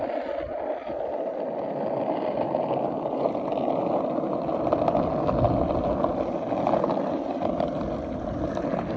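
Skateboard wheels rolling fast on an asphalt road, a steady rumbling roar.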